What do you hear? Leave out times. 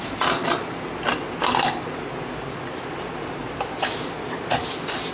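Metal clinks and knocks of scooter drum-brake parts being handled and fitted into the rear wheel's brake drum: scattered sharp clicks.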